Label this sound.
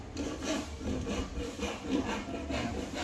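scraping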